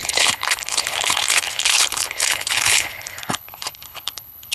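Toy packaging being handled and torn open. It crinkles and tears densely for about three seconds, then gives only a few light clicks.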